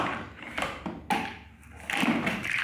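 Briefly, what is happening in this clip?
Plastic building blocks clattering and scraping on a tiled floor as a toy excavator's plastic bucket pushes into them, in several short knocks and clatters.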